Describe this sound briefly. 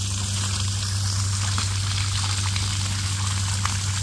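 Water running and trickling steadily, with a steady low hum underneath.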